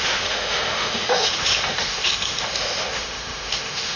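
A quiet room with a toddler's faint short grunts and small clicks and rustles of movement as she gets up from crawling to standing.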